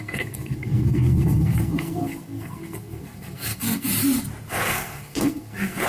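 Hands rubbing and scraping as a wood screw is turned in by hand through a rifle butt plate into the stock's freshly dowelled and re-drilled screw hole. There is a low handling rumble about half a second in and a few short scratchy noises in the second half.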